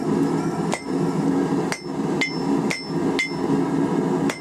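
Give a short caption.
Blacksmith's hammer striking a red-hot quarter-inch steel bar over the anvil horn, drawing out a taper.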